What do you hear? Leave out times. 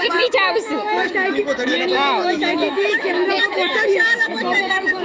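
Women talking, several voices overlapping at once.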